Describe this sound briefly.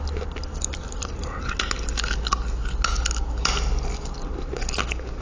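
A person biting and chewing lumps of edible clay (Ural clay soaked in blue Uzbek clay), with crisp crunches and crackles at irregular moments.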